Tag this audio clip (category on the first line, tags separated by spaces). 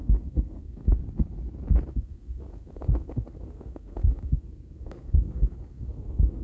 Sound effects > Human sounds and actions
heart heart-beat pattern heartbeat